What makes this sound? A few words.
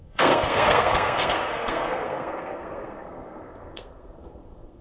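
rifle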